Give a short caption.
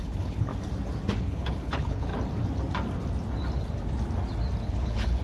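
A few light taps and clicks as a curtain track is offered up and held against a van's rear door frame, over a steady hiss.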